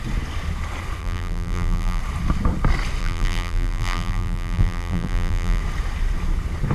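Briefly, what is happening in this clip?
A Catalina 22 sailboat under sail in a strong breeze: wind buffets the microphone in a heavy low rumble.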